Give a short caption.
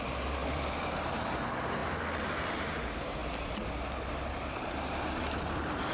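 Motor traffic passing.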